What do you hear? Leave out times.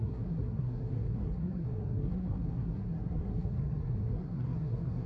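Steady cabin noise inside an Airbus A320 on its descent, heard at a window seat over the wing: an even, deep roar of the engines and rushing air, with a faint steady hum running through it.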